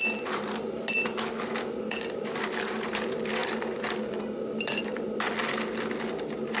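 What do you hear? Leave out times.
Dishes and cutlery clinking several times, sharp ringing clinks over a steady low hum.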